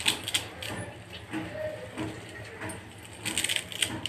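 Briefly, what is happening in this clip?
Light clinks and soft handling noises as fresh coriander leaves are picked by hand over a steel container, with bangles clinking on the wrists.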